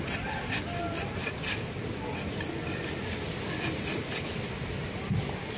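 Raw chicken being cut on a boti, a curved iron blade fixed upright on a base: faint soft clicks and wet scraping as the meat is pushed against the edge, with one low thump near the end.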